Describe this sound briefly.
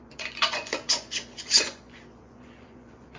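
Metal lid being screwed onto a glass jar of cocoa powder.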